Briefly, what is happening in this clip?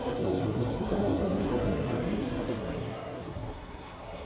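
Ocean surf breaking and washing up a sandy beach, mixed with wind buffeting the microphone.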